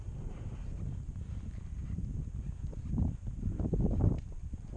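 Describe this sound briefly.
A horse walking on dirt, its hooves giving irregular low thuds, under a steady low rumble of wind on a GoPro microphone mounted on the rider.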